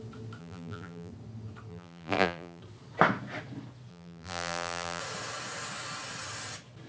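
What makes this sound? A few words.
aerosol spray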